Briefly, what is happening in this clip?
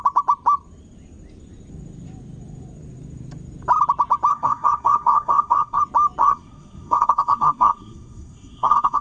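Zebra dove (perkutut) cooing in short bursts of rapid, stuttering notes, about nine phrases.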